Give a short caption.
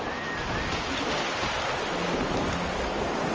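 Loud, steady rush of a shallow, rocky whitewater rapid, heard close up from a kayak running it.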